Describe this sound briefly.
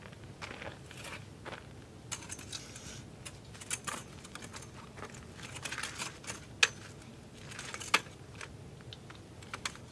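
Pet Gear elevated dog cot being folded up: its metal frame clicking and rattling and its mesh fabric rustling.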